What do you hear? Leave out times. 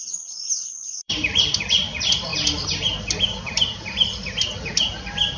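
Nature ambience of insects.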